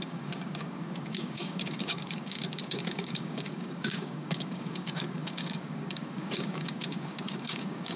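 Irregular small clicks and taps from handling a wet-niche pool light, its metal housing and lens ring being fitted together, with a few sharper clicks standing out.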